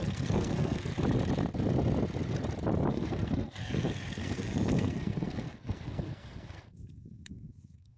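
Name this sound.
wind noise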